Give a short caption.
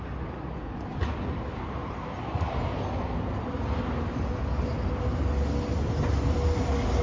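Hiroshima Electric Railway streetcars running on street track amid city traffic: a steady rumble of wheels on rail, with a steady hum from a passing tram.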